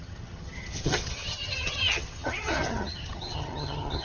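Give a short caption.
Kittens' fighting cries.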